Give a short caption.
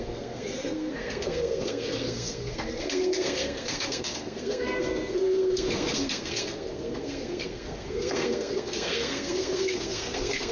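Imam Deen pigeons cooing without a break, many short low coos overlapping, with scattered light clicks and rustles.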